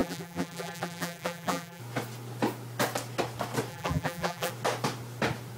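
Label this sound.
punches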